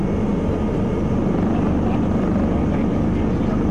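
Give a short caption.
Steady loud drone of a helicopter's engines and rotor heard inside the cabin.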